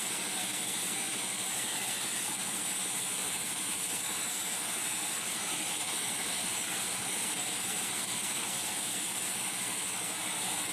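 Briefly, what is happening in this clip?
A stationary engine runs steadily, driving a vertical band saw as it cuts balsa logs into boards. The machinery drone is constant, with its tone shifting slightly a few times.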